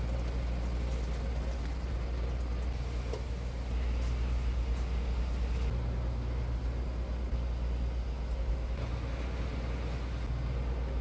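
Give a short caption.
Fishing boat's engine running steadily under way, a deep even drone, with a few light clicks of a ladle against the cooking pots.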